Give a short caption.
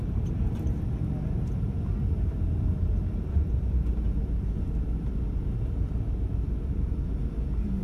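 Shuttle bus driving through city streets, heard from inside: a steady low engine and road rumble.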